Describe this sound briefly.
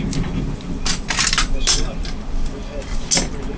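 Scattered sharp clicks and taps of trading cards and hard plastic card holders being handled on a tabletop.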